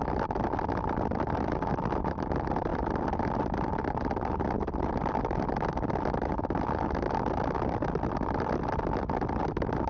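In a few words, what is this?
wind noise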